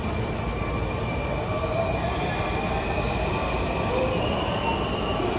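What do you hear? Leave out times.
Washington Metro railcars moving through an underground station: an electric motor whine that glides in pitch, with squealing wheels.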